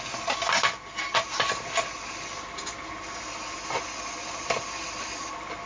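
A hand tool clicking, tapping and rubbing on a hard plastic model-kit part: a sharp pair of clicks about three-quarters of a second in, the loudest, then a few lighter taps scattered through the rest.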